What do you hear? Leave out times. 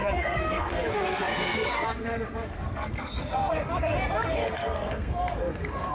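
Several people on a sports sideline talking and calling out at once, indistinct chatter with no single clear voice and a few louder shouts.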